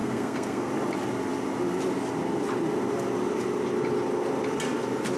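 DAUB Slim vacuum dough divider running: a steady hum from its built-in vacuum pump, which sucks the dough into the measuring pocket. A few faint clicks sound about halfway through and again near the end.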